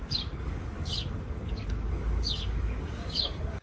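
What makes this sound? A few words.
goat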